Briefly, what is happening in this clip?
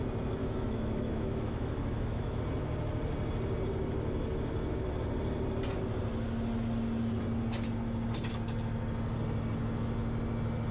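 Bizon combine harvester's diesel engine running, heard from inside the cab.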